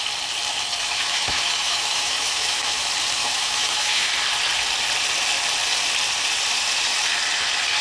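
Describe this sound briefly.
Bone-in, skin-on chicken thighs sizzling steadily as they fry skin side down in hot ghee in an enamelled cast iron pan.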